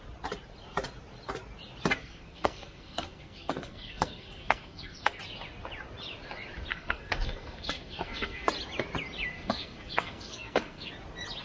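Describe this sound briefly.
Footsteps on stone steps and paving.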